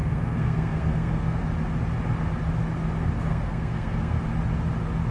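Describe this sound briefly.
Steady low hum of street and city ambience heard through a window.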